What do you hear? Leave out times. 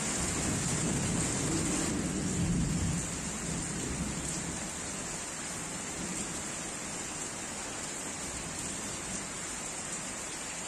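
Steady rain falling, a continuous hiss.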